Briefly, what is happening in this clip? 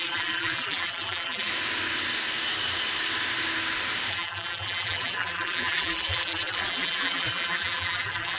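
Power drill spinning a rotary nylon-bristle scrub brush over foamed cloth seat upholstery: a steady motor whine with the hiss of bristles on the fabric.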